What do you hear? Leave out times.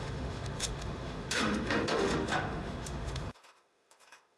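Metal parts clattering and scraping as they are handled, with a few louder knocks over a steady background hum.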